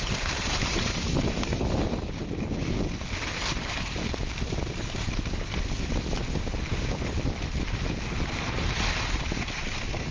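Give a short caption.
Wind rushing over the camera microphone during a downhill ski run.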